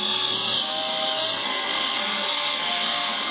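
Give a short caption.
Silverson high-shear mixer-emulsifier's electric motor being sped up.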